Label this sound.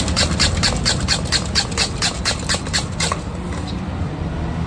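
spoon and bowl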